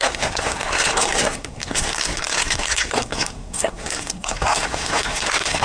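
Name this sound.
paper bag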